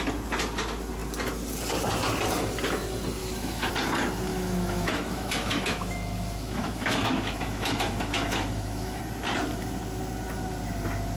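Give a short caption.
Hitachi EX120 hydraulic excavator's diesel engine running steadily.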